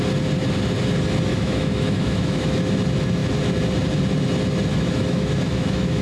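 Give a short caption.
Cabin noise of an Embraer E170 at takeoff thrust, its General Electric CF34-8E turbofans giving a steady deep roar with a steady engine tone over it, through the takeoff and initial climb.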